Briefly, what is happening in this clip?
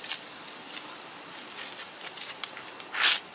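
Chicken wings and burger patties sizzling on a hot grill grate, a steady hiss throughout. There are a few sharp clacks from the grilling utensils against the grate.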